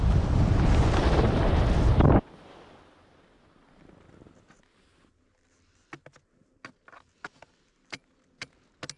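Wind rushing over the camera microphone during a ski descent, loud and steady, cutting off abruptly about two seconds in. After that it is near silence, broken in the second half by a dozen or so short, sharp clicks and taps at an uneven pace.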